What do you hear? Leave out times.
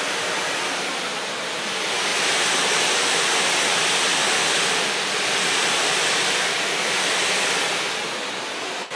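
Pink noise from two separate generators, one fed to each of two small battery-powered portable speakers with one speaker's polarity reversed. It plays as a steady, even hiss with no cancellation, because the two signals are independent and no longer interfere in or out of polarity.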